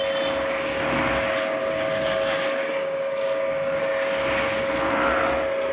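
Motorised oil chekku (rotary oil press) running, its pestle turning through oilseed paste in the steel bowl: a steady machine drone with a constant whine.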